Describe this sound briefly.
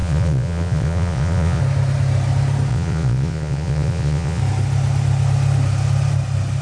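Sand car's GM Ecotec four-cylinder engine idling steadily through its muffler and dual exhaust.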